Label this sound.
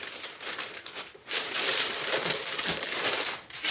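plastic bag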